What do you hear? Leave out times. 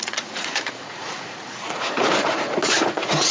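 The old headliner board of a 1986 Ford F-150 is handled and worked out of the cab. It scrapes, crinkles and knocks against the cab and door frame.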